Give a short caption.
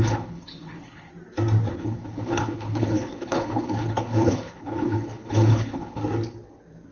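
Metal spoon stirring a milk mixture in a stainless steel saucepan, scraping and rubbing against the pan in irregular strokes, with two short pauses.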